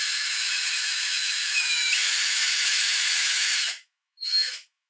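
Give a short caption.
Power drill with an 8 mm bit boring a dowel hole into a rubberwood panel: two short trigger blips.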